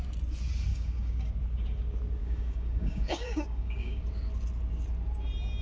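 A single cough-like vocal burst about halfway through, over a steady low rumble.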